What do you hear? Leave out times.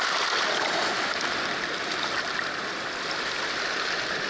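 North Atlantic surf breaking on a rocky shore: a steady wash of water.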